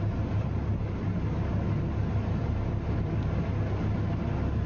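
Duck boat amphibious vehicle's engine running steadily as it motors through the water, a low even drone with wind on the microphone.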